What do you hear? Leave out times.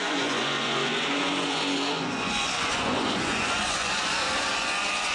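Several two-stroke racing kart engines running at high revs, their whine rising and falling in pitch as the karts accelerate and slow through the corners.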